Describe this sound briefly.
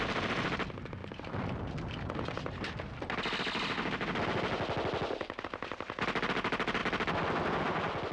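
Heavy automatic gunfire from a film's battle soundtrack: machine guns firing in rapid, nearly unbroken bursts, with a few brief lulls.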